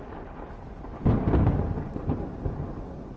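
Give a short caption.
Thunder over steady rain.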